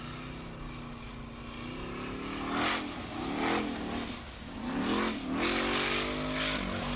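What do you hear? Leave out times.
Formula Offroad buggy's engine revving hard and rising and falling in pitch as it climbs a steep gravel slope, with the tyres spinning and throwing gravel.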